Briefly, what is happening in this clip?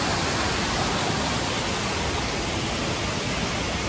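Steady rushing of the Kibune River, a fast mountain stream flowing close by.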